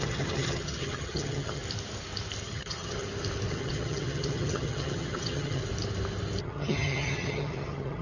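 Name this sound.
frying oil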